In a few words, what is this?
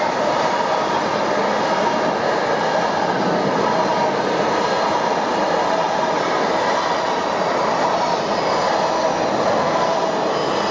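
freight train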